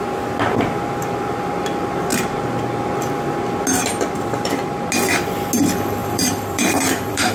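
Steel spatula clinking and scraping against a nonstick kadai while stirring cashew nuts and raisins frying in ghee. A few scattered clinks at first, then more often, about every half second, from about four seconds in, over a steady faint hum.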